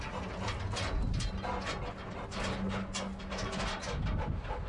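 Irregular knocks and scuffles in a truck's metal cargo bed as a Rottweiler moves about, over a steady low hum.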